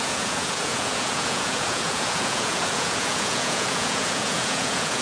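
Flat Creek Falls, a mountain creek cascading over mossy boulders, with water rushing steadily.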